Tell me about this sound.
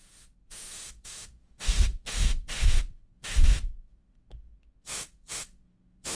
Sound effects > Objects / House appliances
Compressed air spray
The sounds from a can of compressed air being sprayed near a TalkGo mic, recorded in OBS and converted in Shotcut. This sound is original and was not taken from anywhere else.
can, burst, air